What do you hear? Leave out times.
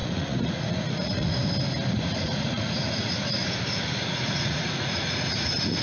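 EP2D electric multiple unit running along the platform towards the listener, wheels rumbling on the rails.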